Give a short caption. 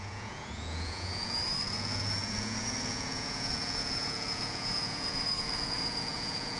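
Detroit Diesel Series 60 inline-six diesel on an engine dyno. It runs at part throttle.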